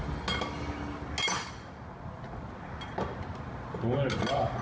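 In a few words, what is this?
hand tools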